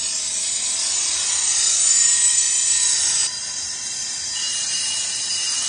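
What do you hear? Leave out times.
Steel cleaver blade, forged from truck leaf spring, held against a belt-driven grinding wheel.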